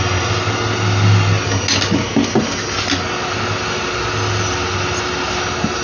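Hot air rework gun blowing a steady, faint hiss of air onto heat shrink tubing. A few sharp clicks come about one and a half to two and a half seconds in, the first the loudest.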